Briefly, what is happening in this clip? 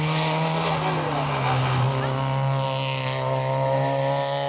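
Rally car engine at high revs, accelerating hard through a bend and changing gear, its note climbing and dropping at each shift, with several abrupt jumps in the sound.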